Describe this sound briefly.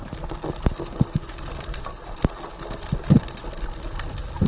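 Underwater recording during a free dive.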